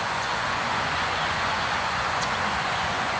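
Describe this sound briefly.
Steady outdoor rustling hiss of grass and trees.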